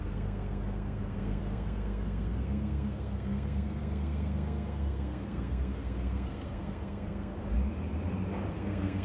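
Wheel loader's diesel engine running steadily under load as it lifts and tips its bucket over a feed hopper, the engine note shifting a couple of times. A short thump near the end.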